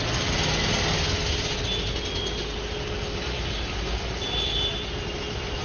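Hydraulic EVA press power pack running: its electric motor and hydraulic pump give a loud, steady hum with a thin whine over it.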